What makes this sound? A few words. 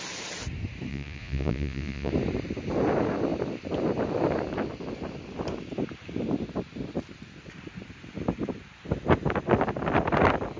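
stream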